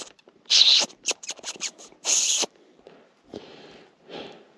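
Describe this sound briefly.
Squirrel chattering close by.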